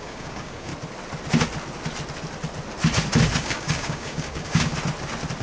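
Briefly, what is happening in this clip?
Wildebeest hooves thudding on dry ground as the animals land and run down the bank: a few irregular knocks over a faint steady hiss.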